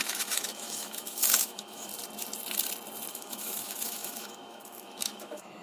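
Instant-noodle cup being opened: the paper-and-foil lid peeled back and a seasoning packet torn and handled, giving a run of crinkling and tearing with a sharp tear a little under one and a half seconds in, then quieter rustling.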